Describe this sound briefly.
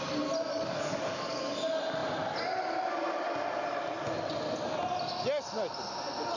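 Sounds of a basketball game in a large sports hall: a ball bouncing on the wooden court, trainers squeaking sharply a couple of times, and players' voices calling out.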